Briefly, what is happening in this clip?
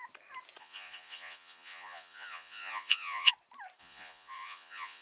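Four-week-old chow chow puppies whimpering and squeaking, thin high cries overlapping from several pups.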